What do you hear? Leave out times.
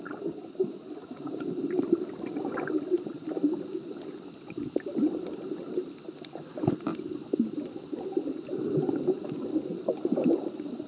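Underwater sound from a camera held below the surface: muffled, swelling sloshing and gurgling of water moving around the camera, with scattered sharp clicks.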